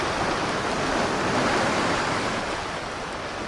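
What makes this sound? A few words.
ocean waves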